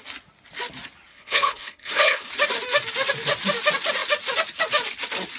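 Several paper party blowers tooted in short, buzzy, repeated blasts, starting about one and a half seconds in.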